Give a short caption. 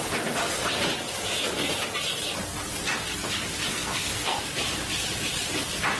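Food sizzling in woks over high gas burners, with a metal spatula clanking and scraping against the wok.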